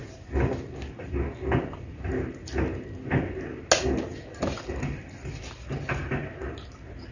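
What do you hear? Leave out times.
Close-miked mouth sounds of eating soft khichdi by hand: wet chewing and lip smacking, with fingers gathering food across a steel plate.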